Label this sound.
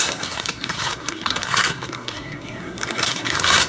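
plastic bag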